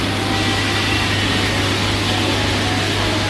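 Aquarium air pump running: a steady low hum with an even hiss behind it.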